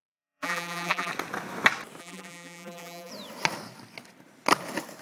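Skateboard rolling on concrete, with several sharp clacks of the board and wheels striking the ground, the loudest about three-quarters of the way through. It starts after about half a second of silence.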